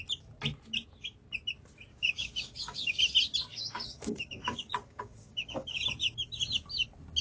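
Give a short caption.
Índio Combatente gamefowl chicks peeping in rapid high-pitched series.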